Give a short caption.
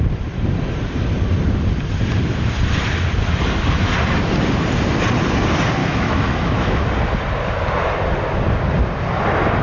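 Heavy wind buffeting on the microphone over the engine noise of a Delta Boeing 737 landing and rolling out on the runway.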